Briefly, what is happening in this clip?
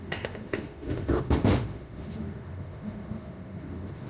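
Irregular metallic knocks and clinks as an aluminium motorcycle cylinder block and piston are handled, set down and turned over on a steel workbench, about a dozen in all.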